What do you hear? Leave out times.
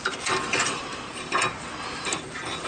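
Irregular sharp metallic clicks and taps as new brake pads are worked into the rear caliper bracket of a 2001 Ford Excursion, the steel pad backing plates knocking against the bracket's metal abutment clips as each pad is angled in and pushed into place. A few of the clicks are much louder than the rest.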